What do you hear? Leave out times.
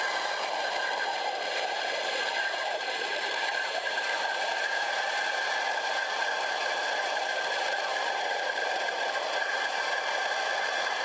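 Pressure-washer jets spraying underwater, heard through an underwater camera: a steady rushing noise with a constant high whine running through it.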